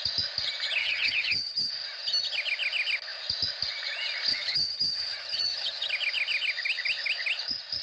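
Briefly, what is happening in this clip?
Tropical rainforest chorus.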